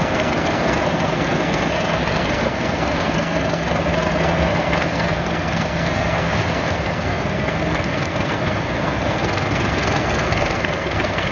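Class 37 diesel locomotive's English Electric V12 engine running steadily as the train moves away, with a low hum through the first half.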